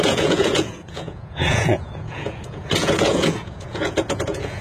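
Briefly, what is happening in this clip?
A handful of paper mail being shuffled and handled in a series of short rustles and scrapes.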